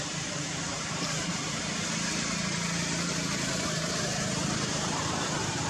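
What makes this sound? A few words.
vehicle engine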